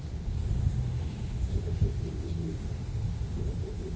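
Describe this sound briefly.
Wind buffeting the microphone as a steady, uneven low rumble.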